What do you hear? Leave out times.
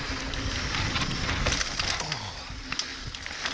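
Mountain bike riding fast along a dirt singletrack: tyres running over the dirt with a steady rush, and many sharp clicks and rattles from the bike jolting over bumps and twigs.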